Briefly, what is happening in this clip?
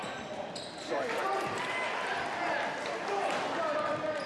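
A basketball being dribbled on a hardwood gym floor under a continuous mix of voices from spectators and players, shouting and calling out, in a large, echoing gymnasium.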